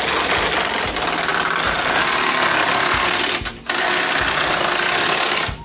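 Cordless impact driver hammering a bolt into the wooden frame and leg of a snooker table, with a brief break about three and a half seconds in, then stopping abruptly near the end.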